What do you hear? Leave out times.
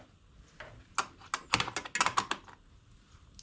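Socket ratchet clicking in several short runs as nuts and bolts are tightened down.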